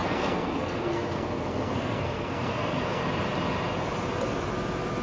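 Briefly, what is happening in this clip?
Steady mechanical running noise of a CNC automatic sewing machine and the workshop machinery around it.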